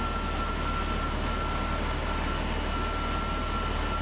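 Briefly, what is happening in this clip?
Steady jet turbine whine over a rumble from a parked Boeing 777-200, several high tones holding one pitch with no change in level.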